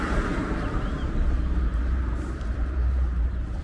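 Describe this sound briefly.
Street ambience with a car going by.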